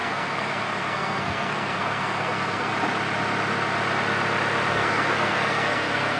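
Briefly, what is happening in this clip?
Off-road 4x4 engine running.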